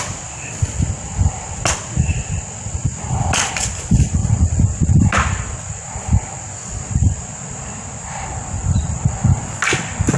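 A long, thin tree branch swung hard through the air, making short, sharp swishes about five times, spaced a second or more apart.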